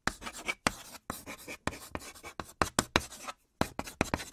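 Chalk scratching on a chalkboard in quick, irregular strokes with short silent gaps between them, the sound of a drawing being sketched. It stops abruptly just before the end.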